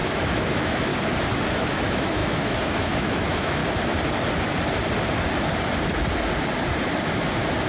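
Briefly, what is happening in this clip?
Heavy rain falling steadily, a dense even hiss with no let-up.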